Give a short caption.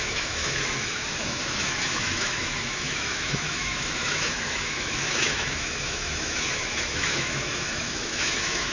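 Steady faint background hiss with no distinct events.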